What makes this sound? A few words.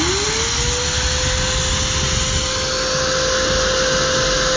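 electric drill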